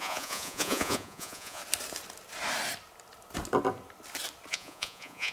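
Handling noise as a black fabric knife pouch is opened and a metal knife handle is drawn out: rustling and rubbing of cloth with scattered light clicks, a longer rasp about two and a half seconds in, and a few sharper clicks a second later.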